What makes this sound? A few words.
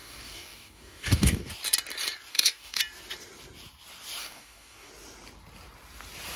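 bottle and mug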